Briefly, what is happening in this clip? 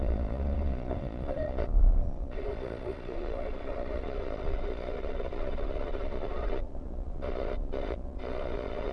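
Muffled voices from a car radio playing inside the car's cabin.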